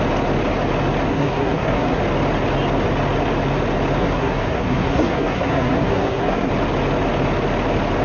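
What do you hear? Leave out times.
Diesel engines of a John Deere 772CH motor grader and a loaded Peterbilt log truck running together, a steady heavy engine drone.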